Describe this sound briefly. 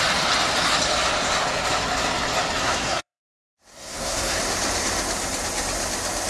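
Bizon Z056 combine harvester running at work, its diesel engine and threshing machinery making a steady loud mechanical din.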